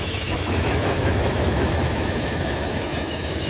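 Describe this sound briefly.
Norfolk Southern freight cars rolling steadily past, their steel wheels squealing in high, shifting tones that come and go over the rumble of the train.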